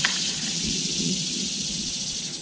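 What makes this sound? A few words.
insects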